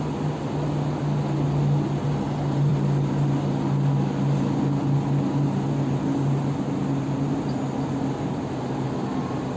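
Distant night-time city traffic as a steady rushing hum, with a vehicle's engine drone swelling from about a second in and fading away after about seven seconds.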